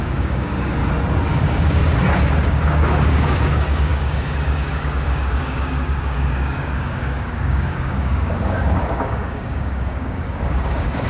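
Low, steady rumble of a train at a railway station, swelling a little about one and a half seconds in, with a couple of brief sharper noises over it.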